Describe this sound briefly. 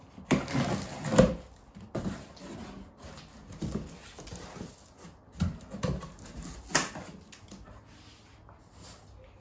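A large cardboard shipping box being handled and opened by hand: irregular scrapes, rustles and knocks of cardboard as the flaps are pulled open and folded back.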